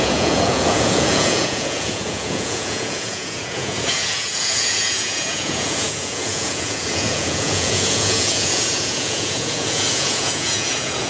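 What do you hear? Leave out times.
Rail train's freight cars rolling past close by on a curve: a steady rumble and clatter of steel wheels on rail, with a thin high wheel squeal coming and going several times.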